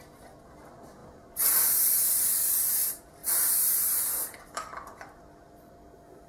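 Aerosol hairspray can spraying a section of hair in two bursts: one of about a second and a half, then a short pause, then one of about a second. The hair is being soaked with spray so it can be teased and shaped. A few light clicks follow.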